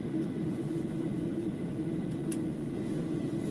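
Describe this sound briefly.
Steady drone of an airliner taxiing after landing, heard from inside the cabin: engines at idle and cabin air with a constant hum.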